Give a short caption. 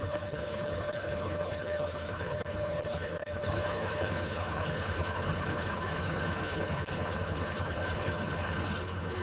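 Metal lathe running with a steady geared whine and hum while a large twist drill in the tailstock bores into a metal bar turning in the chuck.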